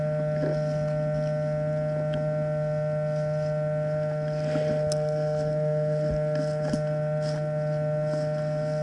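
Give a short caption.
A steady hum of several fixed tones runs under everything.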